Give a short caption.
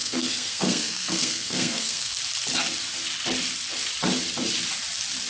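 Green eggplant and scrambled egg sizzling as they are stir-fried in oil in a stone-coated wok.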